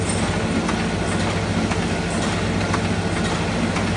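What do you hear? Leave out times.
Ryobi 3302M two-colour sheetfed offset printing press running: a steady mechanical hum with light, repeated clicks.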